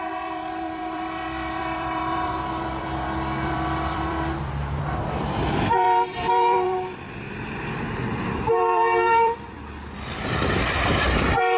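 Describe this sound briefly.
Semi-trucks fitted with train horns blowing as they pass.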